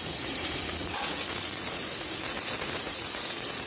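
Chopped onion and carrot sizzling in hot oil on a high flame, a steady hiss, with a clink of the metal skimmer ladle against the steel pot about a second in and another near the end.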